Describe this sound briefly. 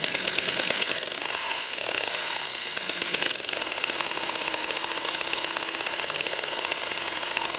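Two-stroke petrol chainsaw running loud at high revs, its pitch dipping and climbing again several times as the throttle is eased off and opened.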